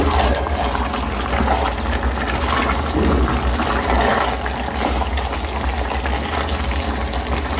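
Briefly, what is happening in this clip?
Mutton and onions sizzling and bubbling in their juices in an open aluminium pressure cooker on high heat, being browned, with a wooden spatula stirring and scraping against the pot now and then. A steady low hum runs underneath.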